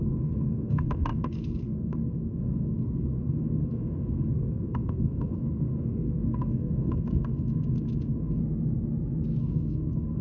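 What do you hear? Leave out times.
Steady low rumble of a car driving, engine and tyre noise heard from inside the cabin.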